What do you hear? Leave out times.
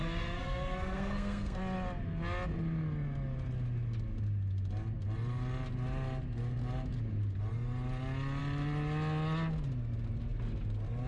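1999 Mazda Miata's 1.8-litre four-cylinder engine heard from inside the cabin while being driven hard, revving up and falling back again and again through the run.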